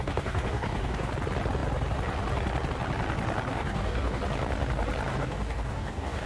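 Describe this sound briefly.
Multirotor drone's propellers whirring steadily, a dense, even buzz with a strong low hum.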